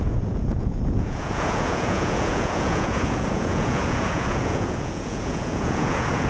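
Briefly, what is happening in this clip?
Wind rushing and buffeting over the microphone during a tandem parachute descent under an open canopy.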